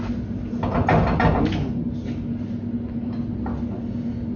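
Metal clicks and a scraping clatter from a bench vise being worked by hand, loudest about a second in, over a steady low hum.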